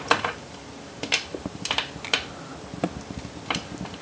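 A handful of light, irregular plastic clicks and taps as small red plastic charge-lead connectors are handled and pushed together, plugging LiPo battery main leads into a parallel charge cable.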